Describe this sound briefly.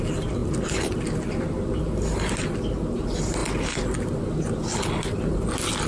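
A knife cutting a rock bass fillet, making scattered small crunches and scrapes as the blade works along the bones and against a plastic cutting board, over a steady low background hum.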